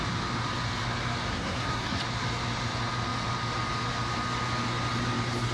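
Outdoor air-conditioner condenser unit running: a steady low hum with an even rush of fan noise and a thin steady whine above it.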